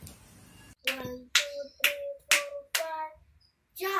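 A child clapping hands five times in an even beat, about half a second apart, starting about a second in.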